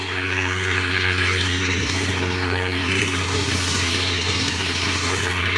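International 1455 XL tractor's six-cylinder diesel, breathing through a replacement exhaust, running steadily under the load of a three-furrow plough in heavy wet clay. It fades in at the start, then holds a constant deep pitch.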